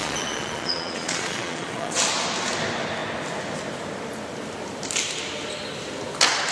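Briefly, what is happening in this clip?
Indoor volleyball hall between rallies.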